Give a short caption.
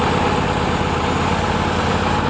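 Machinery engines running steadily near idle: the Ford 550 backhoe's engine powering the hydraulic drive of a Teagle Spiromix concrete mixer.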